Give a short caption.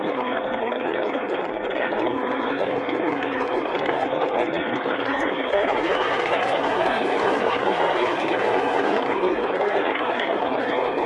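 Passenger train running at speed: a steady, loud rumble of wheels and carriage noise heard from inside a coach behind the locomotive.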